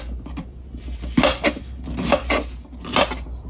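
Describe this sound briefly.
Kitchen knife chopping nopal cactus paddles into strips on a plastic cutting board.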